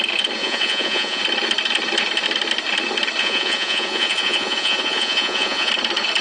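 Traditional water-powered stone flour mill (atta chakki) running, giving a steady, fast, dense rattle.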